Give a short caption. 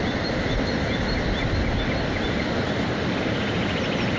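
Steady rushing of a river.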